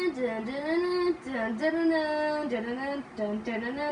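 A girl's voice singing a short wordless tune, holding notes and sliding between pitches.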